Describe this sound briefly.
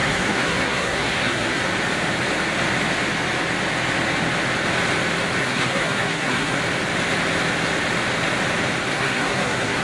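Crawler-mounted down-the-hole drilling rig running steadily as its drill mast is raised upright.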